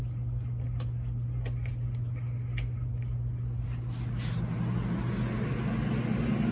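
Box fan starting up: after a few handling clicks, the rush of its spinning blades builds from about three and a half seconds in and keeps getting louder, over a steady low hum.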